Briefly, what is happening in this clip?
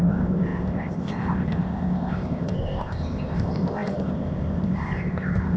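A steady engine or motor hum, held on one low pitch that shifts slightly now and then, with faint voices in the background.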